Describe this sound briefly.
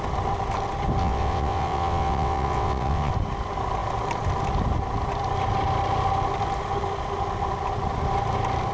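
BMW GS adventure motorcycle engine running at a steady low speed, heard up close from a mount on the bike. Uneven low rumble and thumps from the rough gravel track run underneath.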